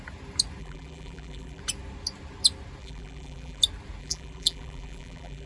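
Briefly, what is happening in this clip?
Light, sharp clicks of small metal parts being handled: an aluminium pulley and its socket-head screws knocking together in the hand, about nine clicks at irregular spacing.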